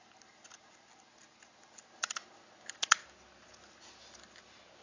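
Small plastic clicks from the parts of a Canon EF 50mm f/1.8 II lens being handled and fitted together: three quick clicks about two seconds in, then two sharper ones about a second later, over faint handling noise.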